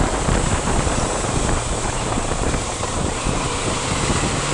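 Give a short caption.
Sport motorcycle riding at road speed, heard on board: steady wind rush over the camera microphone with the engine running underneath, its note rising a few times as it pulls through the gears.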